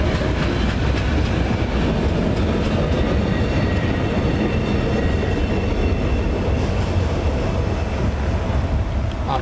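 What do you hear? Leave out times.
A Norfolk Southern diesel work train, a GE D9-44CW leading an EMD SD40-2, approaches and passes with its engines running and its wheels clacking over the rail joints.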